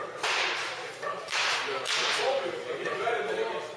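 Three sharp, whip-like cracks of batting practice in an indoor batting cage, each trailing off in a short hiss: the first just under half a second in, the next two about a second later and half a second apart.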